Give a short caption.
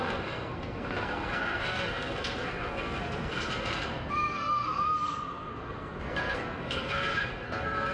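Background chatter of a busy crowd in a large indoor mall food court: many overlapping voices with no single speaker up front.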